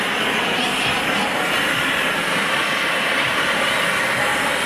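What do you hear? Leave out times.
Steady roar of a hand-held gas torch flame heating a hot blown-glass sculpture, with no break in the noise.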